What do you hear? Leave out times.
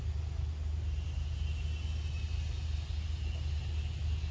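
Steady low rumble with a faint high hiss above it.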